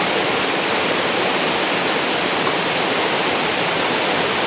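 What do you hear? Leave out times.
Steady rushing of flowing river water, an even hiss without breaks.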